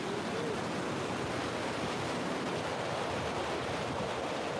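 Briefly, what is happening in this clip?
Ocean surf breaking and washing up the beach as a steady rushing noise.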